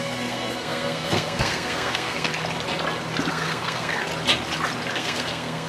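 Broth at a rolling boil in a large aluminium stockpot, bubbling steadily, with a ladle stirring it and a scatter of sharp splashes from about one to five and a half seconds in.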